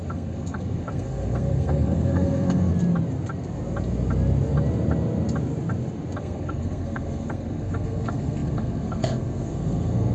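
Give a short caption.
Scania R500 truck's diesel engine heard from inside the cab, pulling away and building speed, with brief dips in level as it changes gear. A steady rhythmic ticking.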